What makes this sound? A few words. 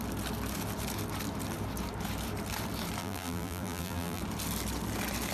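aluminium foil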